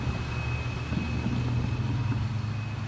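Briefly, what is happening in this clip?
Freight train of covered hopper cars rumbling away along the rails, with thin wheel squeal on top.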